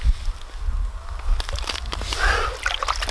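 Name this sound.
water splashing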